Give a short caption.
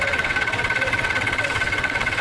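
Mahindra 475 DI tractor's diesel engine running under load as it tows a mud-stuck bus.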